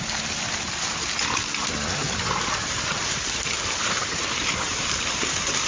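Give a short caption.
A herd of horses running through grass: an even rustling haze with a few sharp hoof clicks.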